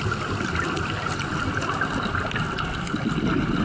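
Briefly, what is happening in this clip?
Scuba diver breathing through a regulator underwater.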